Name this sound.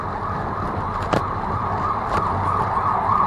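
siren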